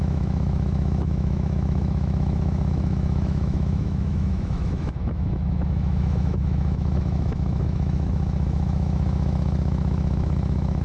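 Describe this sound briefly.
Cruiser motorcycle's engine running steadily at highway speed, with the rush of wind and road noise.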